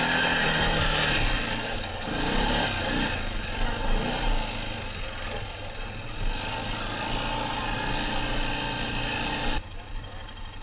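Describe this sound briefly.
Four-wheeler (ATV) engine running under load, its pitch rising and falling as the throttle is worked on the dirt hill climbs.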